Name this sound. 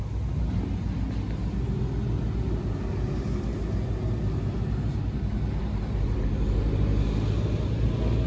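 rumble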